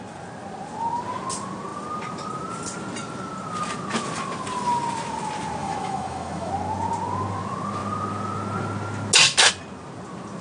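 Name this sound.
engine starter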